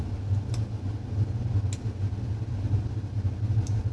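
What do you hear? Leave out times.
A few light, spread-out clicks of small metal lantern parts being handled, over a steady low hum.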